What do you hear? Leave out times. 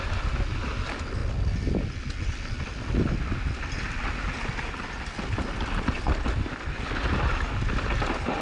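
Mountain bike ridden over a rough dirt trail: a steady rumble of tyres and air on the microphone, with rattling and knocks from the bike over bumps.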